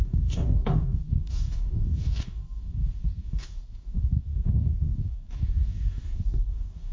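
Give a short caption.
Clanks, knocks and clinks of steel tools working on a mini excavator's hydraulic ram and boom pivot pin.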